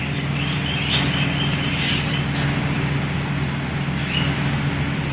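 Outdoor ambience: a steady low mechanical hum, like a nearby engine, with birds chirping for a couple of seconds near the start and once more briefly near the middle.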